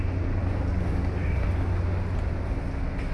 Hualien Station, Taiwan - walk in the Station
Through the underground passage to the platform, Sony PCM D50 + Soundman OKM II
Hualian City, Hualien County, Taiwan, 5 November